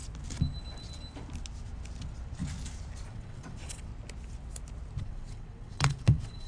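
Low steady background hum with a few soft knocks and clicks, the loudest a quick pair about five and a half seconds in.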